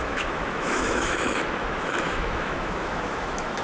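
Slurping of Maggi curry instant noodles: one long slurp about half a second in, then a shorter one. Near the end come light clicks of chopsticks and spoon against the bowl.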